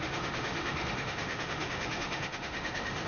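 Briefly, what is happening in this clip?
1916 Waterloo steam traction engine running with a steady, rapid rhythmic beat, and a few brief voices in the background.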